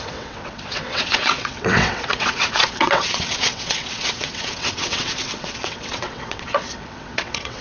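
Clear plastic packaging crinkling and rustling in the hands as a camera battery is unwrapped, with scattered small clicks and taps, busiest in the first few seconds.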